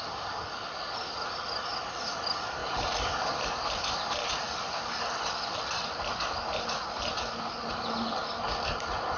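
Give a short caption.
A bicycle rolling along a trail, with a steady hum of tyre and air noise.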